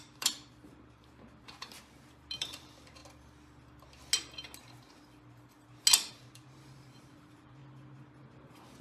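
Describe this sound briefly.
Irregular metal clicks and clinks of hand tools and nuts on engine parts, as nuts are snugged down on a small twin-cylinder engine being rebuilt.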